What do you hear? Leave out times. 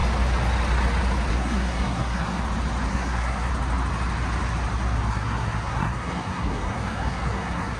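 MAN TGX 18.510 truck's diesel engine running with a steady low drone.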